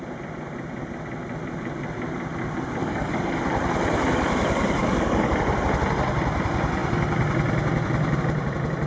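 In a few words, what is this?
car engine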